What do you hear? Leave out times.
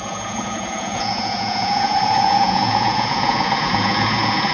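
Electric motor of a balancing demonstrator rig spinning up a belt-driven rotor disk.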